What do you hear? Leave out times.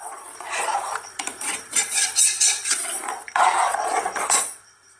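Metal slotted spatula clinking and scraping against a metal bowl while stirring a thin white starch batter: a few separate clinks.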